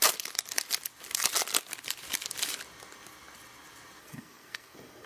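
Foil wrapper of a Yu-Gi-Oh! trading-card booster pack crinkling and tearing as it is ripped open, in quick bursts for about three seconds. After that there is only faint handling of the cards.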